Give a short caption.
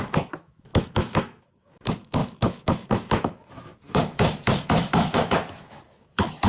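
Claw hammer driving nails into wooden boards.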